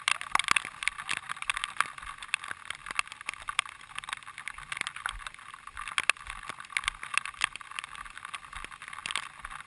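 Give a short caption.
Bicycle rattling and clattering as it rides over a rough, muddy trail: a steady jumble of sharp knocks and clicks with a hiss of noise underneath.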